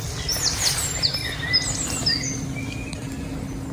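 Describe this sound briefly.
Small songbirds chirping and trilling over a low outdoor rumble.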